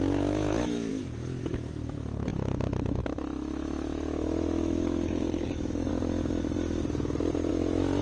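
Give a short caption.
Yamaha Warrior 350 ATV's single-cylinder four-stroke engine running under way, its note climbing and dropping back several times as the quad is ridden along a dirt trail, over steady wind and trail noise.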